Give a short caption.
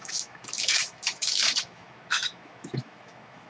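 Trading cards and their wrapping being handled by hand.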